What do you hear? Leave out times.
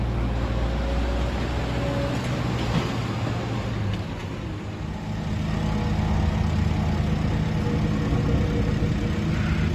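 Diesel engines of construction machinery running steadily at a work site.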